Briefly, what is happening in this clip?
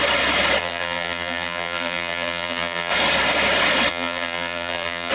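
Shallow river running over stones and gravel.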